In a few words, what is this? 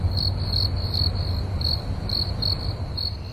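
cricket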